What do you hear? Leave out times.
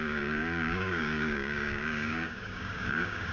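Motocross dirt bike engine revving up and easing off again and again while ridden hard on a dirt track, with wind rushing over a helmet-mounted microphone. The throttle briefly shuts off several times.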